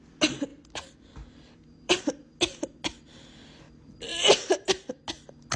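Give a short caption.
A dog giving a string of short, breathy huffs, about a dozen at irregular spacing.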